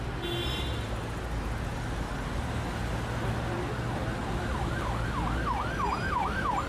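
City street traffic: a steady rumble of passing vehicles. From about four and a half seconds in, an emergency-vehicle siren yelps in quick rising-and-falling sweeps.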